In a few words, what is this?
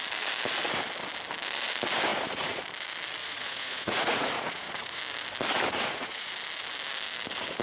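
firework cake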